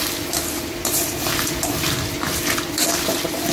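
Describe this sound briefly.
Gloved hand squishing and kneading a buttery chopped-vegetable stuffing in a stainless steel bowl.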